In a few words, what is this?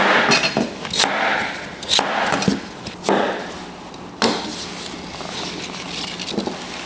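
knocking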